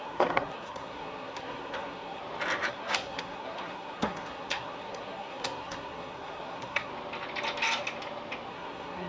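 Irregular metal clinks, knocks and scraping of hand tools and brackets being worked at a car's firewall, over the steady hum of shop fans.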